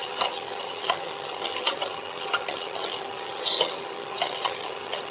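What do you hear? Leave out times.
Steel ladle stirring grated soap into water in a stainless steel pot, clinking and scraping against the pot's sides in irregular light taps.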